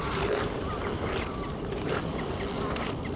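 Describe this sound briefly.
Ice skate blades scraping and gliding on hard natural black ice as skaters pass, with many short strokes and clicks.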